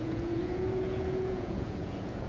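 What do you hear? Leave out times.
A distant engine droning steadily, its pitch slowly rising and falling.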